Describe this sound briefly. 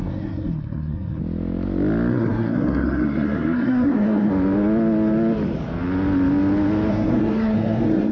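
Yamaha YZ250F four-stroke single-cylinder dirt bike engine at full throttle, revs climbing and dropping in steps as it shifts up through the gears.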